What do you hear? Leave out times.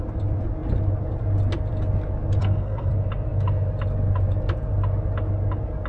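Volvo FH truck engine running with a steady low hum.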